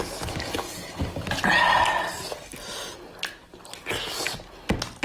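Close-miked chewing and biting of meat eaten by hand, with wet mouth clicks. A brief burst of voice comes about one and a half seconds in, and two sharp clicks come near the end.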